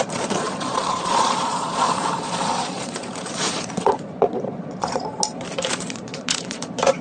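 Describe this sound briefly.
Dry food being decanted into swing-top glass jars.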